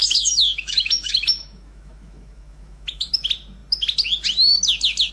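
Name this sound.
songbird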